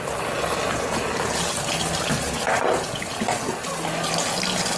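Kitchen tap running steadily into a sink, with a few clattering knocks of dishes or utensils about two and a half to three and a half seconds in.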